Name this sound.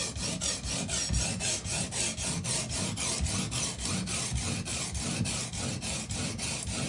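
sharpening stone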